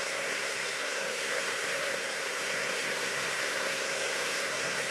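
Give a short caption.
Four category-4 firework ground fountains spraying sparks with a loud, steady hissing rush that holds without a break.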